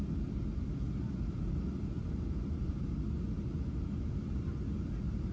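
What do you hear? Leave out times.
Steady low rumble of a Boeing 737-800's CFM56 turbofan engines and rushing airflow heard inside the passenger cabin during the approach to landing.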